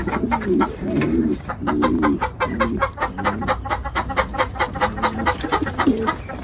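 Birds cooing: low, warbling calls repeated about once a second, with a quick patter of sharp clicks over them.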